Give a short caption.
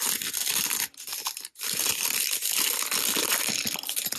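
A crimped plastic wrapper on a 2024 Bowman baseball card pack crinkling and tearing as it is ripped open by hand, in several bursts with short pauses between them.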